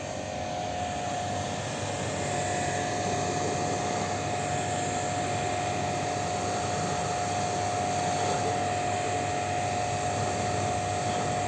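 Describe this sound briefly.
Pressure washer running steadily, a high motor whine under the hiss of its water jet spraying an air-conditioner condenser coil.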